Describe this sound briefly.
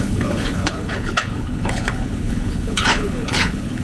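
Pad thai noodles sizzling in a wide steel pan as they are stir-fried. A metal ladle and spatula scrape and clink against the pan at an irregular pace.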